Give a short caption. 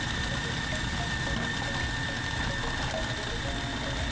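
Electric food processor running without pause as it blends biscuit crumbs with melted butter into a cheesecake crumb base. It is a steady motor whine with a high tone held throughout, and it switches on and off abruptly.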